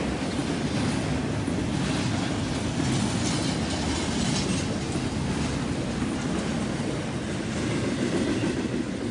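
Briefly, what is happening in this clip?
Double-stack intermodal well cars of a freight train rolling past close by: a steady loud rumble with wheels clattering over the rail joints.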